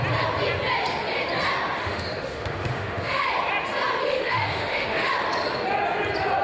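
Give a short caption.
Basketball being dribbled on a hardwood gym floor during live play, a run of short low thumps, under a steady mix of players' and spectators' voices in a large hall.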